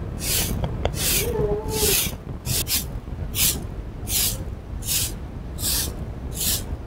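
Short-handled grass broom sweeping a packed-earth floor: a regular series of soft, hissy swishes, about one stroke every three-quarters of a second.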